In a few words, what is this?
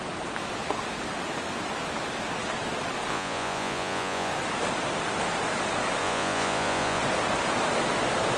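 stream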